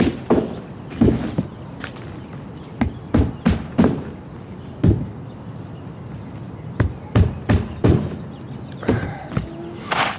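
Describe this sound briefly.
Hammer driving roofing nails through asphalt shingles: sharp knocks in quick runs of four to six strikes.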